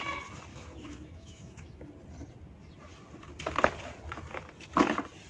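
Dry moulded sand crumbled by hand, the loose sand pattering and trickling through the fingers, with two louder crunches about three and a half and four and a half seconds in as chunks break apart.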